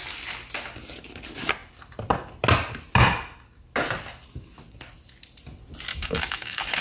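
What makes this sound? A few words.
card packaging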